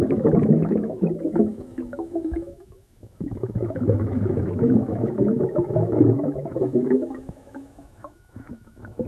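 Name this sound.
scuba bubbles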